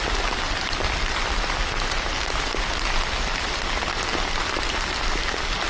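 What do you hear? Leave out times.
Steady rain falling, with many small drop ticks running through it.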